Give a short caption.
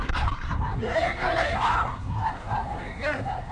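Mine-train roller coaster rumbling along its track, with riders shouting and whooping over it.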